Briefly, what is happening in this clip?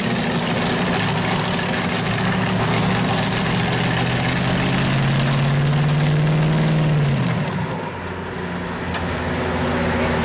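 Modified pulling tractor's engine running hard under the load of the sled.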